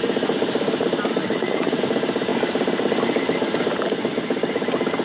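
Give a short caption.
Boat engine idling steadily, a rapid even putter.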